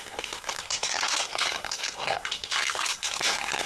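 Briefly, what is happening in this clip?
Paper and cardboard packaging crinkling and rustling as hands work in an opened Apple Component AV Cable box.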